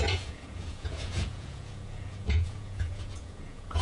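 Metal expandable ceiling-fan brace bar clinking and knocking as it is twisted by hand through a hole in the drywall ceiling, being tightened so its end spikes dig into the trusses. About four separate clinks, the sharpest about two seconds in.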